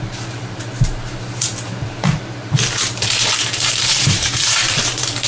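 A few light taps, then from about three seconds in the foil wrapper of a baseball card pack is torn open and crinkled in the hands.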